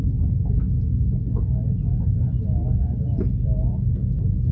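A small fishing boat's engine idling with a steady low rumble.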